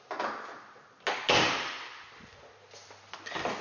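Interior door being handled: a short brushing sound, then a loud sudden clunk about one and a half seconds in that fades over about a second, with a smaller knock near the end.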